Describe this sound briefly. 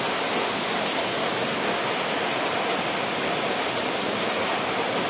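Curtis Falls waterfall pouring steadily: an even, unbroken rush of water.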